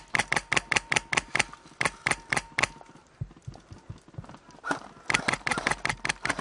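Airsoft guns firing two strings of rapid single shots, each a sharp click, about four or five a second, with a pause of about two seconds between the strings.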